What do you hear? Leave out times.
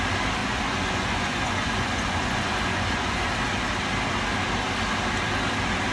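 Steady hiss of hot oil frying sesame-coated binangkal dough balls in a pot, over a low, even hum.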